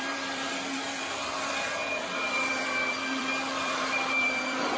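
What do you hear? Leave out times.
Royal commercial upright vacuum running steadily on carpet, a constant motor whine whose pitch wavers slightly as the head is worked back and forth. A few louder swishes come with the strokes.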